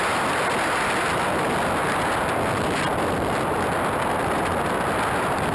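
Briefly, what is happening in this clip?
Steady loud rushing of airflow over a radio-control jet's onboard camera in flight, mixed with the jet's engine noise, with no clear tone or pitch change.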